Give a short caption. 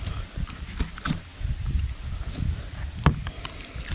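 Wind buffeting the microphone in gusts, with scattered clicks and rustles from a knife slitting open a snakehead's belly and hands pulling the fish apart on cardboard.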